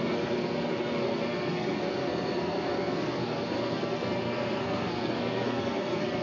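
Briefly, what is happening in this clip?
Four-axis CNC mill's spindle running steadily, its polishing stone working the inside cutting edge of a nail clipper's top jaw, a continuous machine hum with a few steady tones in it.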